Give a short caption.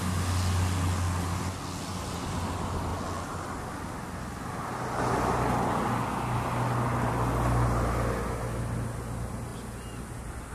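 Cessna 208 Caravan's PT6A turboprop engine and propeller running as the aircraft taxis away, a steady low drone with a thin high turbine whine.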